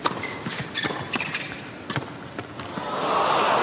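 Tennis ball bouncing on the court and struck by rackets in a short serve and rally: a handful of sharp knocks. In the last second the crowd's applause and cheering build.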